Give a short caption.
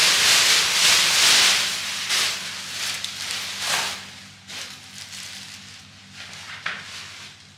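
Clear plastic wrapping crinkling and rustling as it is pulled off a tall olive plant.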